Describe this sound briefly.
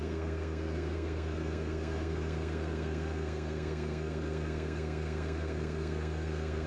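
John Deere 1025R compact tractor's three-cylinder diesel engine running at a steady, unchanging speed.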